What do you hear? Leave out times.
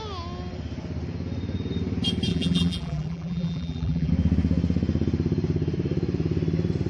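Road traffic beside the stall.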